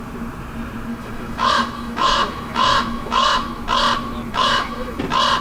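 A crow-like bird cawing seven times in a row, about two calls a second.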